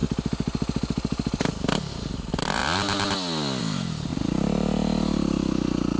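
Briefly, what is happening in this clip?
Yamaha WR250X single-cylinder four-stroke breathing through an FMF Q4 silencer and Mega Bomb header.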